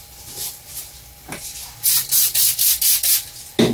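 A quick run of six or seven brisk rubbing strokes, about four a second, then a single sharp knock near the end.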